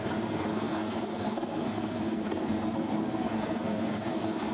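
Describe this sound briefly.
Sea King helicopter hovering: steady rotor and turbine noise, with wind buffeting the microphone.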